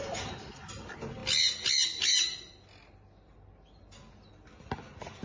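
Lovebird giving three quick, harsh squawks in a row, about a second in, followed later by a few faint clicks.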